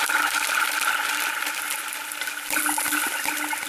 daily life sounds: sizzling
cook, eggs